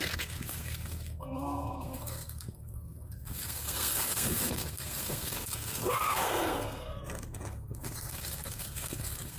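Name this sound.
coucal chick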